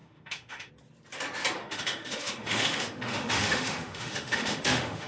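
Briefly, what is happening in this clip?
Sectional steel garage door being raised and lowered by hand, its rollers rattling and rumbling along the metal tracks in several bursts, with sharp knocks in between.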